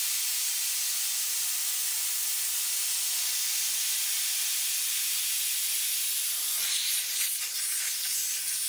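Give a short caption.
High-pressure compressed air hissing out through a hand-opened valve as the pressurized line is vented.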